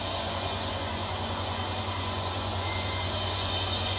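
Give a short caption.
Steady low droning noise from effects pedals through the amplification, a hum with a fast flutter under a hissing wash.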